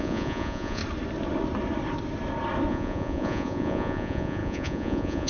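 Steady low outdoor rumble with a faint hum throughout. Near the end come a few sharp clicks from a click-type torque wrench set to 80 ft-lb as it tightens a wheel's lug nuts.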